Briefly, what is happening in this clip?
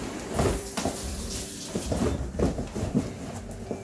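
A 150-pound boxed subwoofer being eased down a flight of stairs: irregular bumps, knocks and cardboard scraping as the heavy box slides and lands step by step.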